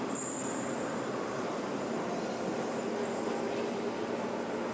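Steady, loud forge machinery noise as a forging manipulator carries a glowing-hot steel ingot out of the furnace, with a brief high squeal about half a second in.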